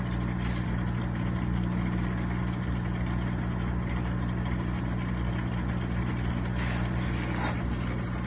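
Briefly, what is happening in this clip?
A machine's steady low hum with a stack of evenly spaced tones, like a motor or engine running, unchanging throughout.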